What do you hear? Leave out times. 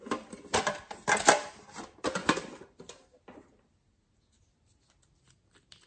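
Hands handling a plastic toy container.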